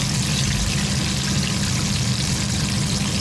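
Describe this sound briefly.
Chicken pieces deep-frying in hot oil in a frying pan: a steady crackling sizzle, with a steady low hum underneath.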